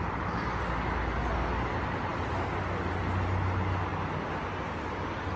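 Steady rumble of dense highway traffic passing below, a continuous wash of tyre and engine noise that grows a little louder around the middle.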